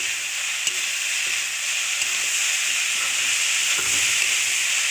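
Dhekia fern greens and chickpeas sizzling in hot oil in a wok while a spatula stirs and tosses them: a steady frying hiss with a few light spatula scrapes, getting slightly louder toward the end.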